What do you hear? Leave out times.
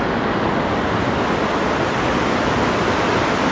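Steady rush of flowing stream water.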